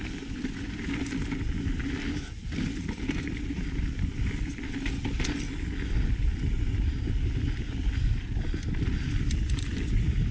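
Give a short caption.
Mountain bike riding down a dirt trail: a steady rush of wind and tyre noise, with sharp rattles and knocks as the bike goes over bumps.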